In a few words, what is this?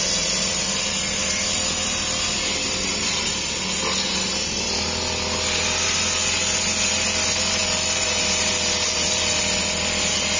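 brush cutter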